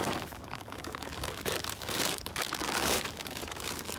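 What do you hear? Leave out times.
A backpack zip pulled in several quick strokes, mixed with the crinkle and rustle of a plastic shopping bag, as things are packed into the bag.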